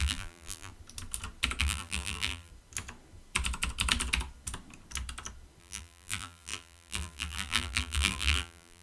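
Typing on a computer keyboard: rapid keystrokes in several quick bursts with short pauses between them, stopping about a second before the end.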